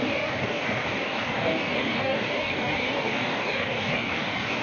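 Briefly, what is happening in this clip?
Water rushing steadily over rocks at a small waterfall and river rapids.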